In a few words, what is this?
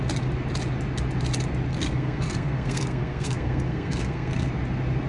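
wood carving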